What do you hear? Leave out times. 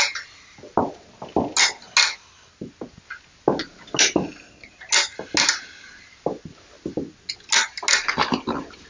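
Camera shutter clicking again and again, single and double clicks at irregular intervals, as a series of photos is taken.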